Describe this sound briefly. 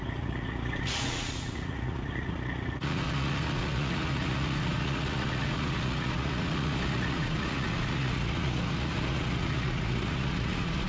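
Heavy diesel truck engine running, a straight-piped Detroit Series 60 in a Kenworth.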